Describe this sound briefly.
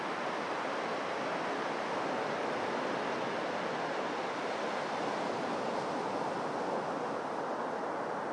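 Surf breaking on a sandy beach: a steady, unbroken rush of waves.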